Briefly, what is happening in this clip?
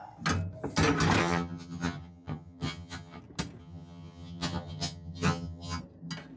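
Casing and cover panel of a Vevor 8kw diesel heater being worked loose and lifted off by hand: a run of irregular clicks and knocks.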